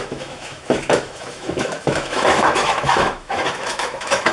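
A small cardboard figure box being opened and a clear plastic blister tray pulled out of it and handled: a run of sharp clicks and taps with plastic crinkling, busiest in the middle.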